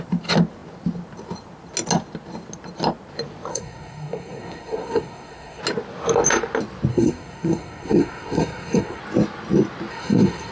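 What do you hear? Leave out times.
Metal parts of an old cast-iron bench vise clinking and knocking against each other and against a wooden workbench as the vise is taken apart.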